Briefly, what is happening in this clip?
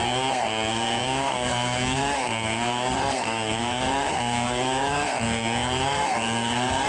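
Stihl 070 chainsaw, a big two-stroke, running under load as it rips along a log.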